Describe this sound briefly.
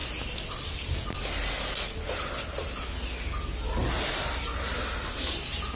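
Broom sweeping a floor: a run of soft, uneven swishing strokes.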